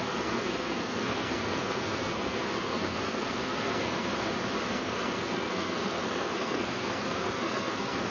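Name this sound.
boat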